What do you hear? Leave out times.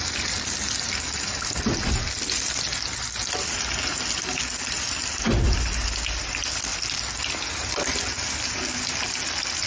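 Battered yellow squash and onion chunks deep-frying in hot oil in a cast iron skillet: a steady sizzling crackle.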